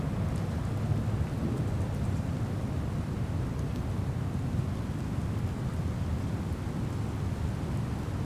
Willow River State Park Boat Launch Parking Lot
Recorded on a snowy March day in the parking lot of the boat launch at Willow River State Park. Wet snow flakes can be heard falling on the ground
Recorded using Zoom h5
Saint Croix County, Wisconsin, United States, 23 March 2022, 13:19